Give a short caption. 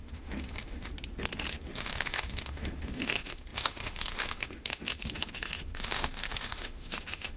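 Plastic snack packets and a clear zip bag crinkling as they are handled.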